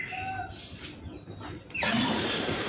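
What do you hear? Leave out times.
Tap water running from a hose into the wash tub of a twin-tub washing machine full of laundry.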